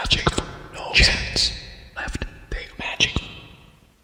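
Computer-processed baritone voice in whispered fragments: short breathy bursts with sharp consonant clicks and hissing s-sounds, about one a second, with brief gaps between them.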